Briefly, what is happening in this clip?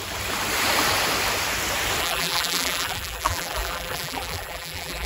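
Sea waves washing onto the shore.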